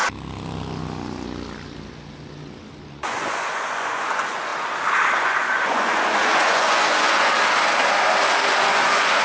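Road traffic noise: a low engine hum for about three seconds, then a broad rush of passing cars that swells and cuts off suddenly near the end, heard in hard-cut segments.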